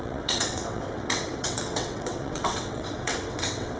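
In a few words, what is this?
kinetic sculpture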